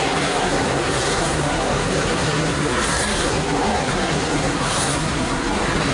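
Steady rumble of a moving walkway and airport concourse ambience, with a short high hiss that comes back about every two seconds.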